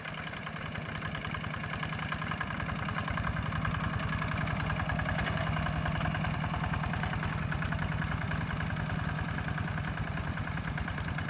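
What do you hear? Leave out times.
Single-cylinder Kubota diesel engine of a two-wheel walking tractor chugging steadily as it drives its steel cage wheels through the paddy mud.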